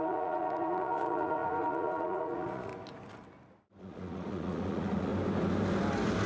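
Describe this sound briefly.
Train noise from EMD E8A passenger locomotives passing at speed.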